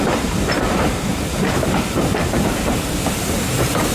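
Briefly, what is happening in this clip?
BR Standard Class 4MT steam locomotive no. 76017 pulling away with a train.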